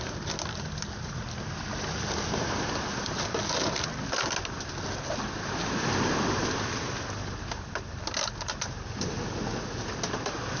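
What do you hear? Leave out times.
Plastic bottles and a large plastic rubbish bag crinkling and crackling as litter is picked out by hand from among pebbles and dry twigs and stuffed into the bag, in irregular sharp crackles.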